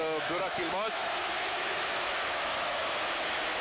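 Football stadium crowd noise, a loud steady wash from thousands of spectators, with a man's commentary voice over it for about the first second.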